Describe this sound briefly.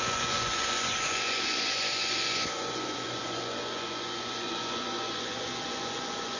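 Dyson V11 Animal cordless stick vacuum running on carpet, picking up spilled cream of wheat. It comes on suddenly and holds a steady whine with several fixed tones.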